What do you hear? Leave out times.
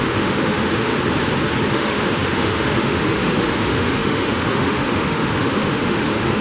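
Water rushing steadily through a river sluice, a loud even noise that keeps up unbroken.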